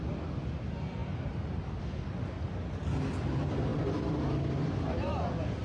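Indistinct voices of a crowd over a steady low rumble. About two and a half seconds in, a deeper steady hum with a few held tones grows louder beneath it.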